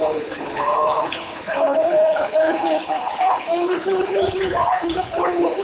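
Children's voices calling and chattering over the steady rush of pool water.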